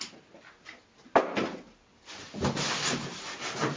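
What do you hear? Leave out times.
Cardboard and plastic packaging rustling and scraping as a hand rummages inside a wheel shipping box.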